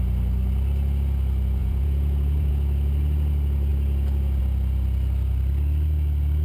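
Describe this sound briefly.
A four-wheeler (ATV) engine running close by at a steady low speed, its pitch rising and falling slightly.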